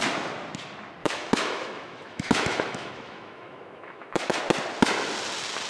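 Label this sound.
fireworks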